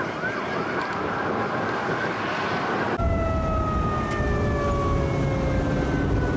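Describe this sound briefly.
A sheriff's Chevrolet Tahoe's siren on a fast yelp, rapid up-and-down sweeps.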